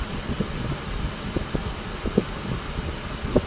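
Two chickens scuffling in a fight, irregular soft thumps and flaps, under a steady rumble of wind on the microphone. No clucking or crowing.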